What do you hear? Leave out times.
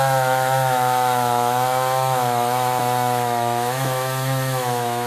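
Stihl MS 441 C two-stroke chainsaw running unevenly at lower speed.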